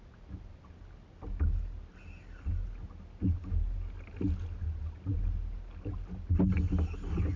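Hobie Outback fishing kayak on open sea: a low rumble of wind and water against the hull, with irregular knocks roughly once a second and a louder rushing burst about six and a half seconds in.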